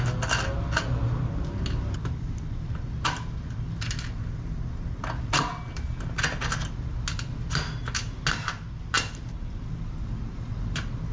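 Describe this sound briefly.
Sharp metallic clinks and knocks of tools and parts as a motorcycle's rear alloy wheel and its hub bushes are fitted, over a steady low rumble.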